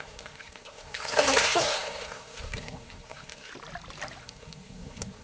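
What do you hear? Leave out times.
A hooked jungle barb (Hampala barb) thrashing and splashing at the water's surface as it is played toward a landing net.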